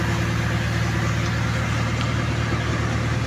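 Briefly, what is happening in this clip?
Excavator's diesel engine idling steadily, a low even hum.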